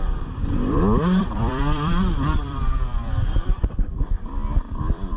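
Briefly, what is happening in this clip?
Dirt bike engine revving hard and dropping back again and again as the bike is raced and shifted, with short knocks from the bike over rough ground.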